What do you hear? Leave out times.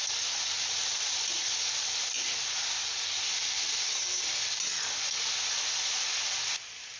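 Vegetable strips and sugar sizzling loudly as they fry in a metal pan, with a spoon stirring and clicking against the pan.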